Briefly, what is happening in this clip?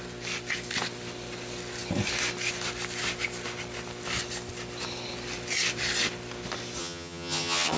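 Potting soil being scooped from a plastic zip-top bag and added to a plastic plant pot.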